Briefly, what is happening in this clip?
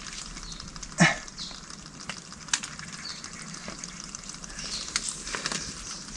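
A collapsible crab pot handled among mangrove roots on mud.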